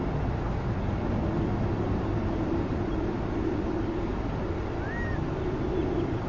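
Steady low background rumble, with a single faint bird note about five seconds in that rises and then falls, and a few faint chirps near the end.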